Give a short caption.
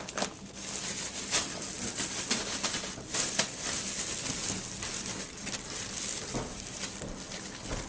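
A thin clear plastic bag of ridged potato chips crinkling and rustling with scattered sharp crackles as it is handled, gathered up and twisted shut.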